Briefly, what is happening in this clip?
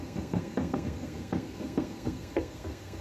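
Fireworks going off over a beach, heard from a distance.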